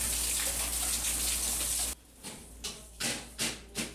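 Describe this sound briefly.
Steady rain hissing, with water running and dripping off a roof edge.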